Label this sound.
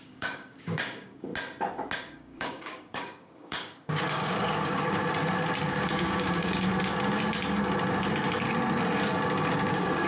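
hammer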